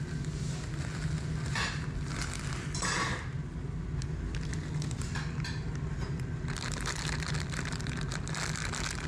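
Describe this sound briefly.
Thin plastic food bags rustling and crinkling as food is tipped out of them.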